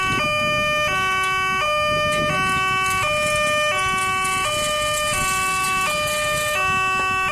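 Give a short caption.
Railway level-crossing warning alarm sounding from the loudspeaker on the crossbuck post.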